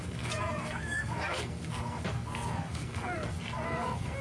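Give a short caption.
Boston terrier puppies whimpering and squeaking, many short, wavering high calls overlapping one another without a break.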